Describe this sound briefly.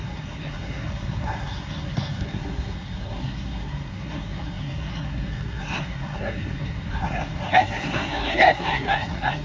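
Outdoor football-pitch ambience: players' distant shouts and calls, with a few sharp thuds of a football being kicked on artificial turf.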